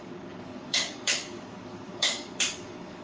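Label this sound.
light switch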